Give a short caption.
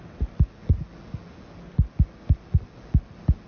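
Keystrokes on a computer keyboard, typing a short phrase. They are heard as dull, low knocks.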